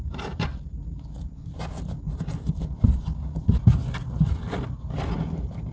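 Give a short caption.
Hands kneading and squeezing clear slime mixed with crumbled makeup, giving irregular wet squelches, clicks and pops.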